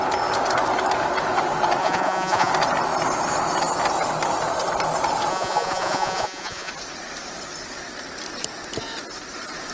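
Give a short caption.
G scale model freight train running on garden track: wheels and locomotive motors rolling with a steady hiss and occasional clicks, growing louder as the cars pass close by.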